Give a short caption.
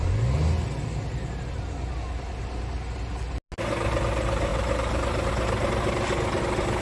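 Scania G500 truck's diesel engine idling.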